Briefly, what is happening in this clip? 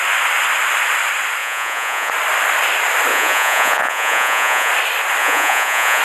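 Steady rush of a waterfall and mountain stream.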